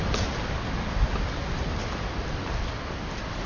River side Pavel Wonka - Labe
inline, river, water
Severovýchod, Česko, European Union